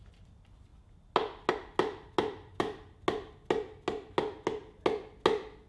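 Butt of a hammer handle tapping a piston down through a ring compressor into a Ford 302 V8 cylinder bore. About a dozen sharp taps come at roughly three a second, starting about a second in, and each has a short metallic ring.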